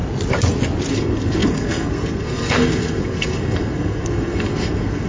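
Wooden slabs being handled on a portable sawmill bed: scattered knocks and clatter, with one loud, sharp knock about two and a half seconds in, over a steady low rumble.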